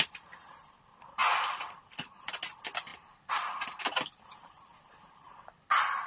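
A woman's breaths as she inflates a large latex balloon by mouth: three sharp breaths about two seconds apart, with faint clicks between them.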